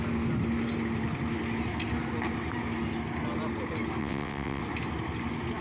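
Diesel engine of a tractor-trailer truck running at low speed while it slowly reverses a long flatbed trailer, a steady engine hum.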